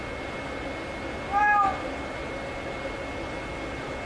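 A house cat meowing once: one short call that rises and falls in pitch, about one and a half seconds in.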